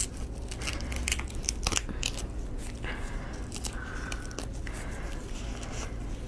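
Raw prawn being peeled by hands in thin plastic gloves: the shell crackles and clicks in quick, uneven snaps as it is pulled apart.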